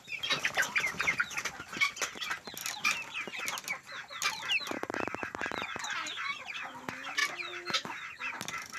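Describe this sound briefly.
A flock of two-month-old colour bird chickens (young crossbred pullets) clucking and peeping, many short calls overlapping without a break.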